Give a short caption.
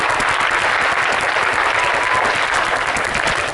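Audience applauding in an auditorium.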